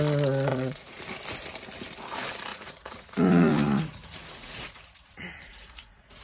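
Clear plastic wrapping crinkling and rustling as a rolled diamond-painting canvas is handled and unwrapped, with a short vocal sound falling in pitch about halfway through.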